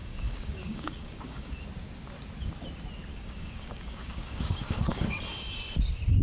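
Wind rumbling on the camera microphone, with irregular low knocks and buffets that grow louder about two-thirds of the way through.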